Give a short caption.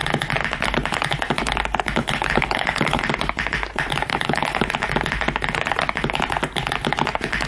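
Continuous typing on a KBD67 Lite R2 mechanical keyboard with lubed Holy Boba tactile switches on a polycarbonate plate, PBT keycaps and foam dampening.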